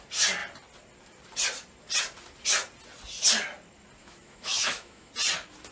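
Sharp, hissing exhalations, about eight of them at irregular intervals, each forced out as a Muay Thai elbow or knee strike is thrown.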